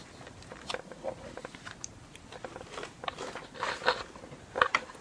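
A cat chewing at a cardboard box and its contents: faint, irregular crunching and clicks, busiest in the middle.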